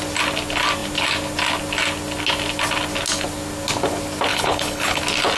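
Small screw being driven by hand with a screwdriver into a two-part metal lever-lock spindle: a run of light, irregular clicks, a few each second.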